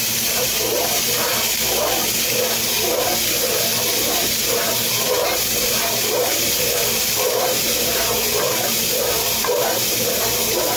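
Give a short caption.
Wooden spoon stirring a pot of coconut milk and milk.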